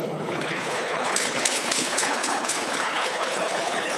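Audience clapping in a large hall, a rapid patter of claps over crowd noise that is densest for a couple of seconds in the middle, greeting a boxer's ring introduction.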